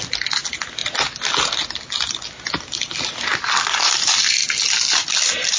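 Tape being peeled off the sides of a pack of paper, with the wrapping crinkling and tearing. It goes as a run of small crackles that thickens into a longer rip in the second half.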